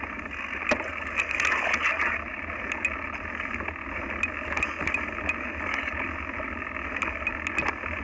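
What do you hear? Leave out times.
Mountain bike running over a rough dirt singletrack, heard through a camera mounted on its handlebar: a steady rattling rumble with many short, sharp clicks and knocks as the bike jolts over the ground.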